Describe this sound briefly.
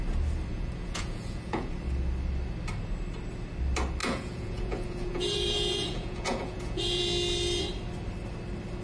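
Scattered clicks and knocks of hand tools and metal parts while the bolts of a pop-up headlight assembly are being taken out.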